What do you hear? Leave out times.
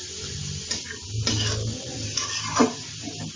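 A spatula stirring and scraping grated cabbage, carrot and onion in a metal kadhai, over a steady frying sizzle.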